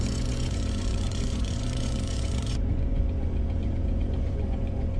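Mercury outboard motor running steadily at low trolling speed, a constant even engine drone. A hiss over it drops away a little before halfway through.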